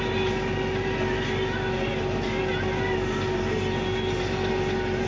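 Belarus 952.3 tractor's diesel engine running steadily under load while pulling a mounted plough through the soil, heard from inside the cab.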